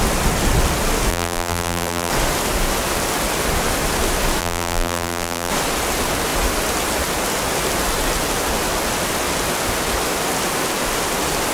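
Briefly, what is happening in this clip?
Steady rain hiss with low rolling thunder.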